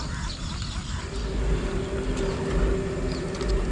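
Outdoor ambience: a low rumble throughout, a steady humming drone that comes in about a second in, and small birds chirping faintly now and then.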